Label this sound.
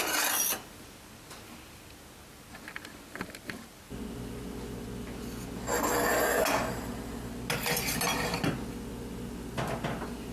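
kitchen utensils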